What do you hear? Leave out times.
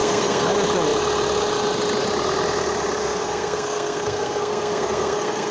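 Maruti Suzuki Ertiga's engine running at low speed as the car crawls over a loose gravel dirt track.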